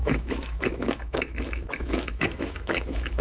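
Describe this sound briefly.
Close-miked eating sounds: a person crunching and chewing bread and cream pastries in a stream of moist clicks and crackles.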